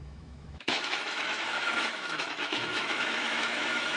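A NutriBullet blender starts about a second in and runs steadily at full speed, grinding a batch of Oreo cookies into crumbs. A short keypad beep sounds right at the start.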